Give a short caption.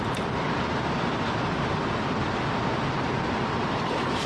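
Steady rushing of flowing river current, with a few faint clicks.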